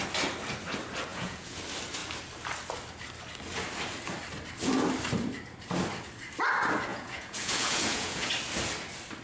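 Puppies playing, with short scuffling sounds throughout. A short low bark-like call comes a little past halfway, and a sharp high yip about six seconds in is the loudest sound.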